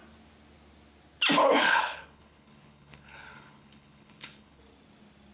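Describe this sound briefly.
A man blowing hard by mouth into one port of a Mercedes M117 air pump shutoff valve in three strong puffs and one short one. Air does not pass through: the valve is holding closed, as it should when no vacuum is applied.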